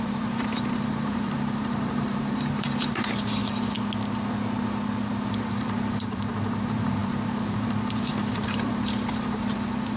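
Light clicks from eyeglass frames being handled and turned in the fingers: a quick cluster of three or four about three seconds in and a single click about six seconds in. A steady low hum runs underneath.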